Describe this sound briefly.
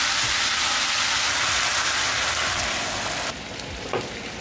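Food sizzling in an oiled frying pan while it is stirred, with occasional knocks of the utensil against the pan.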